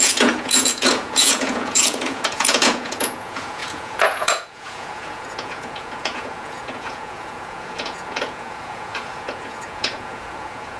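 Socket ratchet clicking in quick, even strokes, about three clicks a second, as it backs the spark plug out of a Honda GCV160 mower engine. Two sharper clicks come just before four and a half seconds in. After that only faint, scattered light clicks are heard.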